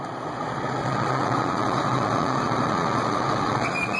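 A vehicle engine running steadily, growing louder over the first two seconds, as a sedan is brought up to the tilted ramp of a flatbed tow truck. A brief high squeal about four seconds in.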